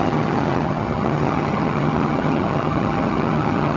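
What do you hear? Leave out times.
A jet airliner climbing away.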